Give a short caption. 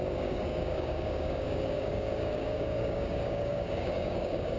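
Hyosung GT125's 125cc V-twin engine running at highway cruising speed, its pitch creeping slowly upward as the bike gains speed, under heavy wind rush on a helmet-mounted camera's microphone.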